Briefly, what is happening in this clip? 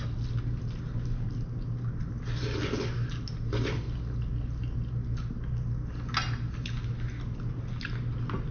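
Eating at a table: scattered light clicks and scrapes of food and utensils on plates, with a few short rustling or slurping smears, over a steady low hum.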